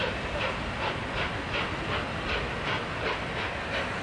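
LNER A4 Pacific Sir Nigel Gresley and its coaches running along the valley at a distance: a steady, even beat about two and a half times a second over a low rumble.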